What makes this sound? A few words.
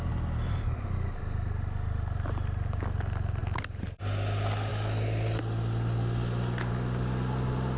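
motorcycle engine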